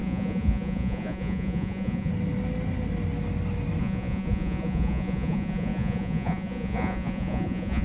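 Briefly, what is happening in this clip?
Excavator diesel engine running steadily under hydraulic load.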